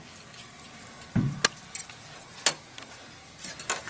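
Small metal parts being handled: a few scattered light clicks and clinks, with a dull knock about one and a half seconds in and the sharpest click near the middle.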